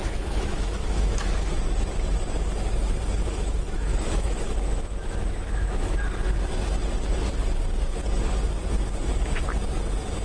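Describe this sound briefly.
Loud, steady low rumble of running engines, with no let-up.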